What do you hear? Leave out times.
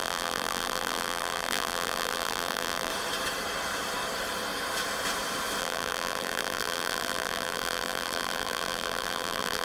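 A machine running steadily: an even hiss with several faint fixed tones, unchanging throughout.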